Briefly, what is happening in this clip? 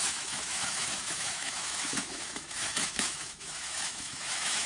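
Foil rescue blanket crinkling and rustling continuously as it is wrapped and tucked around a casualty on a litter.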